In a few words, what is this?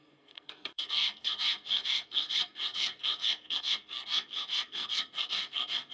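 hand file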